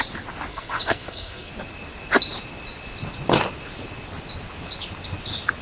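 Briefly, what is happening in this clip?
Knife scoring around the hard rind of a peladera fruit: scattered small clicks and scrapes.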